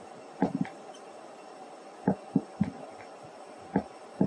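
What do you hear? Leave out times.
About a dozen short, irregular clicks and soft knocks over a faint steady hum.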